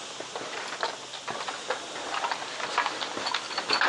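Scattered light clicks and taps of a player's gear and movement, growing busier, then a rapid run of sharp clicks near the end, typical of an airsoft electric gun firing.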